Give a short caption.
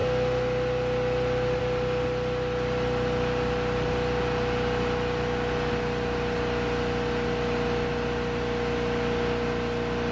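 Ski boat's engine running steadily at towing speed, a constant hum over the rushing wash of the wake and spray.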